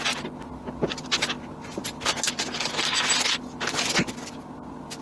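Small metal hardware clinking and scraping in irregular, light ticks as loose parts are handled on a tabletop, over a faint steady hum.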